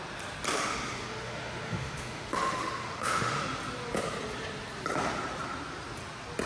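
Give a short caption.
Pickleball rally.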